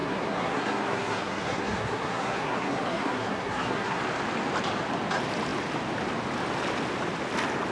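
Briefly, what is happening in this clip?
Sea surf rushing and breaking against a rocky shore, a continuous wash that swells a little now and then.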